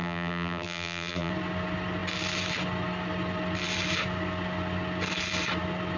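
Stick arc welding on steel tubing: the electrode crackles and sizzles in four short bursts, about every second and a half, over a steady electrical hum.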